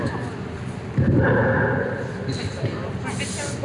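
Voices from the played behind-the-scenes footage, with a woman saying it is cold, and a sudden burst of noise about a second in that lasts about a second.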